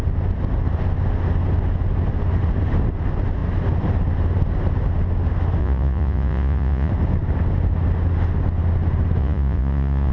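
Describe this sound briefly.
Harley-Davidson Fat Boy's V-twin engine running at a steady highway cruise, a deep even drone, with wind rushing over the microphone.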